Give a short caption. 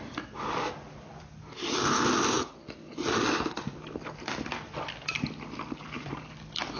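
Close-miked eating of spicy instant ramen noodles.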